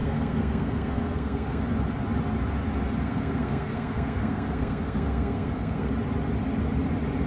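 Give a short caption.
A steady whirring hum, like a fan or machine running.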